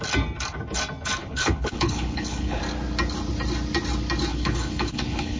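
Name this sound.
ratchet wrench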